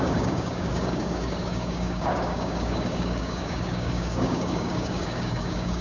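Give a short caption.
Lumber dip-treatment line machinery running steadily, a constant hum with a thin high whine over it, and three brief louder noises spread through it.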